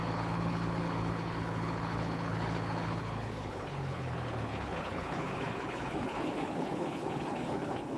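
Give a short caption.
The power unit of a manual circular sawmill running with the big blade spinning and no log in the cut.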